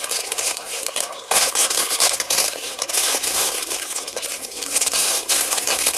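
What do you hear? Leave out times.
A plastic courier mailer bag crinkling and crackling as it is handled and torn open.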